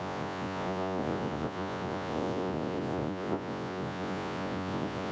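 Strong wind blowing across the microphone, a loud steady rush: inflow wind being drawn into a tornadic supercell.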